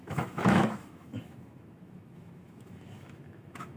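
A cloth wrapping being pulled out of a plastic bucket, rustling and scraping against the rim, with a couple of light knocks.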